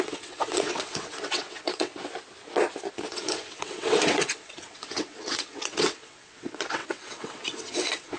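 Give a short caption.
Handling noise from a canvas gas mask carrier bag and a rubber gas mask: irregular rustling, scraping and small clicks and knocks as the bag is opened and the mask is taken out and set down.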